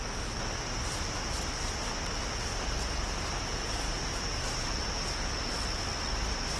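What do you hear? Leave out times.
Insects trilling in a steady, high-pitched, unbroken drone that holds one pitch throughout.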